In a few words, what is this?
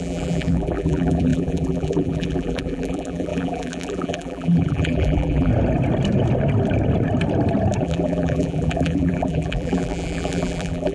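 underwater bubbles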